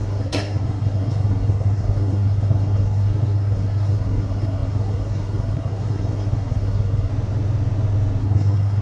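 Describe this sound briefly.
Patties sizzling in a frying pan on the stove over a steady low hum, with a few clinks of a utensil against the pan.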